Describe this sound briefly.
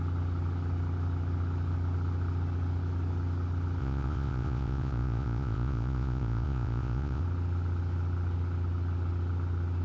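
Diesel engine of a locomotive-hauled train running with a loud, steady drone as the train pulls away from the station.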